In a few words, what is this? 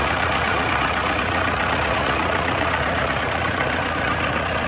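tractor engine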